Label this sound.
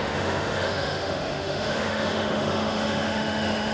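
wood chipper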